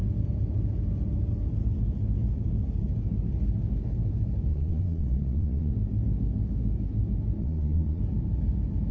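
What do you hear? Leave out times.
Steady low rumble of a moving train heard from inside the carriage, its wheels running along the track.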